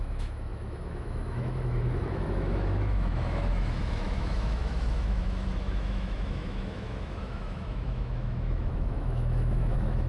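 Street traffic with double-decker buses driving past close by, their engines humming under a haze of road noise. The sound swells twice, the second time near the end as a bus passes right beside.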